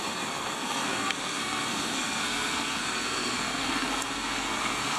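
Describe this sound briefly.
Street traffic on a wet road: lorries, cars and a bus driving past, engines running and tyres hissing on the wet surface.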